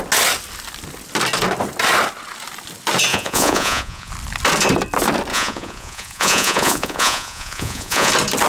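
Crushed gravel shovelled into a pickup truck's bed: shovelful after shovelful of stone thrown in, clattering onto the plastic bed liner and the gravel already there.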